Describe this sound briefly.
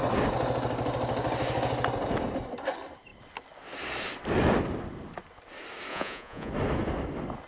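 Yamaha FZ motorcycle engine running and revving hard in two surges as the rider tries to get the bike free after getting stuck on the off-road track.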